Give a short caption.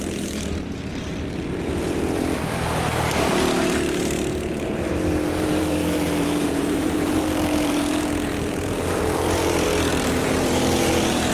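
A small pack of two-stroke racing kart engines buzzing round the circuit, the pitch rising and falling as they brake and accelerate through the corners. It swells louder several times as karts pass nearer.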